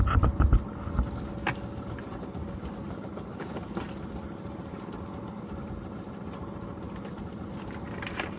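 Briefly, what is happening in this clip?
A motor on a small fishing boat running steadily while lobster pots are hauled.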